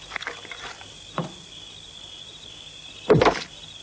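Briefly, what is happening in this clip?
An axe chopping firewood on a block.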